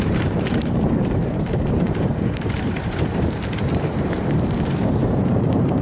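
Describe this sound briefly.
Wind buffeting the camera's microphone: a loud, steady, low rumble with a few faint clicks.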